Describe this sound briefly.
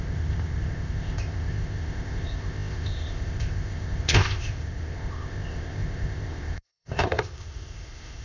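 Motorhome engine and road noise heard inside the cab while driving: a steady low rumble with scattered light rattling clicks.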